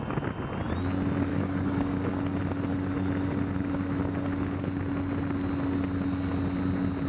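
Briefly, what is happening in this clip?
Rushing air over an RC glider's onboard camera in flight.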